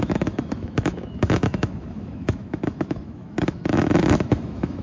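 Fireworks: aerial shells bursting in quick succession with dense, rapid crackling and sharp pops. The thickest, loudest flurries come at the start and again about four seconds in.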